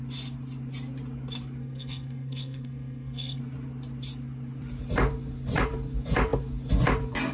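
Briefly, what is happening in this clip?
A vegetable peeler scrapes faintly over a potato.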